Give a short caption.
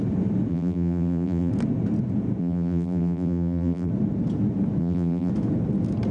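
Steady low drone inside an airliner cabin on its landing approach: engine and rushing-air noise at a constant level.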